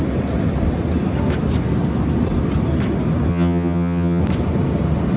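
Airliner cabin noise in flight: a steady, loud rumble of the jet's engines and airflow, with a few faint clicks over it.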